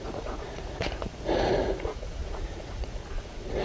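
A hiker's breathing close to the microphone, two short breaths or sniffs, one about one and a half seconds in and one near the end, after a single sharp click about a second in.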